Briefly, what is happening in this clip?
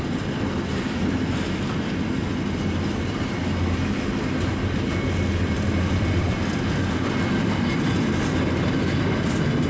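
Container freight train's wagons rolling past in a steady rumble of wheels on rail.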